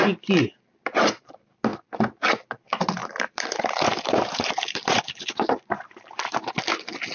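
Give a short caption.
Plastic shrink wrap being torn and crinkled off sealed trading-card boxes, with card packs rustling and clicking as they are pulled out and stacked.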